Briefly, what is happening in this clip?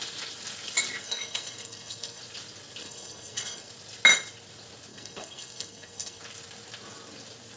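Hot oil sizzling and crackling in a small tempering pan with mustard seeds, cumin and crushed garlic.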